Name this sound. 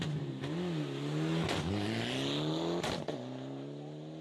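rally car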